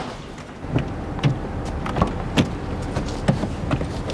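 Car driving, heard from inside the cabin: a steady low engine and road rumble that comes in about half a second in, with scattered sharp clicks and knocks over it.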